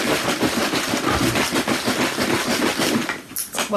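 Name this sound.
liquid sloshing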